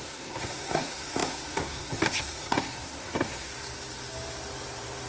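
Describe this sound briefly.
Diced shallots sizzling softly in oil and vinegar in a nonstick frying pan, the pan not yet fully hot.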